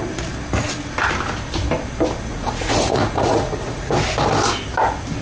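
Light kitchen handling sounds: a scattered series of soft knocks and clinks from utensils and containers being moved and set down, growing louder toward the end.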